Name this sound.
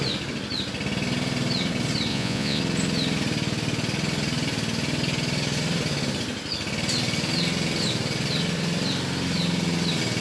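engine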